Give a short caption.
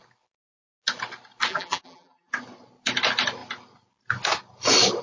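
Typing on a computer keyboard: short, irregular keystroke clicks in small clusters.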